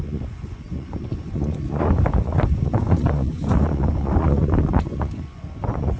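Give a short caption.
Wind buffeting the microphone.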